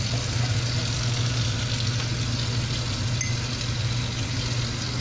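Steady kitchen hiss of a tap running into a stainless sink, mixed with potatoes frying in oil in a pan, over a low steady hum. One short clink about three seconds in.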